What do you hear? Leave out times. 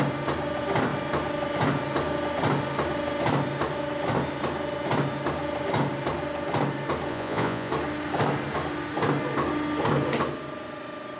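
20-ton hydraulic jewellery press stamping chain in its die, the ram cycling in a quick, even rhythm over the steady hum of its hydraulic pump.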